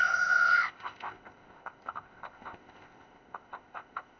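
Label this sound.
rooster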